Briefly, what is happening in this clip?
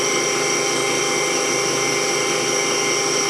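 Metal lathe running with a steady whine of several tones while a boring bar cuts inside a steel bush under flowing coolant, opening the bore to about an inch.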